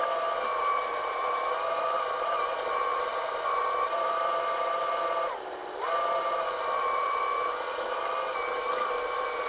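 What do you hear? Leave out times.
Excavator engine and hydraulics running, heard from inside the operator's cab.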